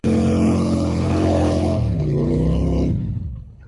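A Jeep engine starts suddenly, already revved hard and held high while its tyres dig and throw sand. About two seconds in the revs drop away, waver and fade.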